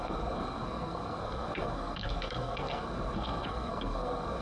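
A dozen or so light, irregular metallic clicks and taps over a couple of seconds, starting about two seconds in: a screwdriver blade working against the steel vent rib of a 12-gauge shotgun barrel to knock the rib down.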